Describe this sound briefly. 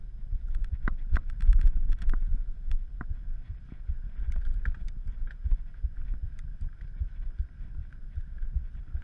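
Mountain bike riding over rocky dirt singletrack: a steady low wind rumble on the microphone, with frequent sharp clicks and knocks as the bike jolts over rocks.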